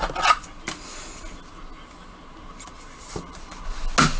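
Panini Obsidian football trading cards handled by gloved hands, sliding against each other as the next card is pulled to the front: faint rustles and small clicks, with one sharp click a little past four seconds in.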